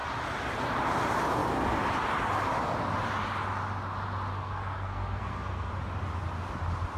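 Roadside highway traffic noise: a vehicle passing, loudest about one and a half seconds in and then fading. A steady low hum joins about two and a half seconds in.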